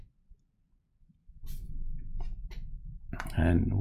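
A few short, sharp computer mouse clicks, separated by a near-silent pause, then a man's voice starts near the end.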